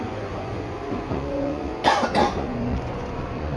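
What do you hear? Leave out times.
Seibu 6000 series electric train running, heard on board: the Hitachi GTO-thyristor VVVF inverter gives several steady tones that shift in pitch in steps, over the rumble of the running gear.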